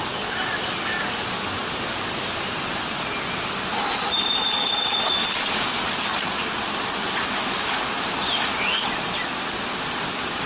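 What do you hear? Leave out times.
Woodland ambience with birds and insects.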